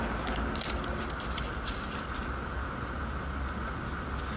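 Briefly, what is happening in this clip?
Origami paper being folded and creased by hand: small crinkles, rustles and clicks.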